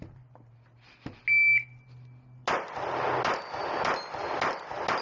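A shot timer's start beep, then a 9mm Glock pistol fired rapidly at a steel plate rack: about five shots roughly half a second apart, with the steel plates ringing on hits. The beep is the loudest sound.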